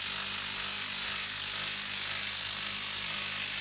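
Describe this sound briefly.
DeWalt DCF894 cordless 1/2-inch impact wrench hammering without a break as it drives a 10-inch lag screw into a wooden log round.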